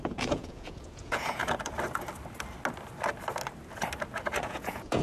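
Plastic clicks, rattles and knocks as a plastic trim tool pries the interior trim panel of a Toyota Sienna sliding door away from its retaining clips, with the loudest knocks about four and a half seconds in.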